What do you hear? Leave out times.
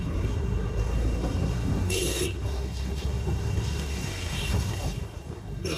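Street traffic.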